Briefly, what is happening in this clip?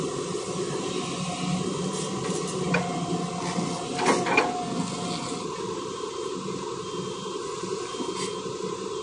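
Hyundai Robex 215 hydraulic excavator's diesel engine running steadily under load as it digs and swings.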